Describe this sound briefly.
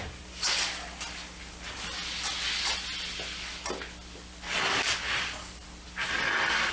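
Plywood wall panel scraping and sliding against the plywood trailer floor as it is raised upright: several rough scrapes.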